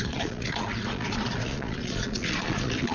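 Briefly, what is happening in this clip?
A chihuahua eating dry kibble from a stainless steel bowl: a steady run of small clicks and clinks as the kibble and its teeth knock against the metal bowl.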